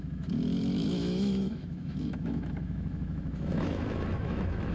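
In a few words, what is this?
ATV engine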